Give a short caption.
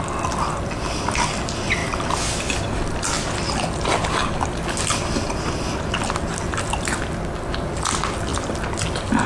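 Close-miked eating sounds: chewing and wet mouth smacks of loaded fries, with short irregular clicks of plastic forks against takeout containers.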